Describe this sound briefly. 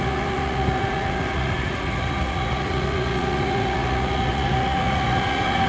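Okuma LU-45M CNC lathe running with its spindle turning at 700 RPM.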